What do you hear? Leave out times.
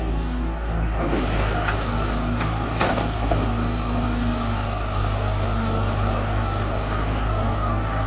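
Caterpillar 320B crawler excavator's diesel engine running steadily while it digs dry soil.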